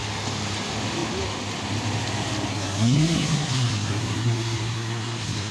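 Outboard motor of an inflatable rescue boat running steadily at speed. Its pitch rises and then falls a little past the middle as the boat turns.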